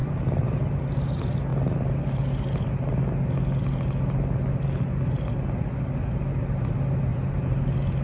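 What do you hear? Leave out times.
Brown tabby domestic cat purring steadily and loudly, held close to the microphone.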